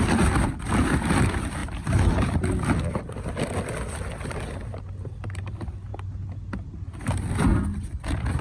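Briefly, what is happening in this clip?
Crumpled brown kraft packing paper rustling and crinkling as a hand digs through a cardboard shipping box.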